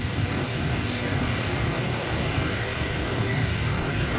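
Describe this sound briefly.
Steady noise of an indoor ice rink, a low rumble and hiss.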